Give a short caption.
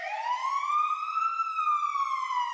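Fire truck siren wailing.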